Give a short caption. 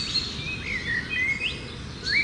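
Small birds calling and twittering: many quick, high chirps and bursts of rapid ticking notes, over faint low background noise.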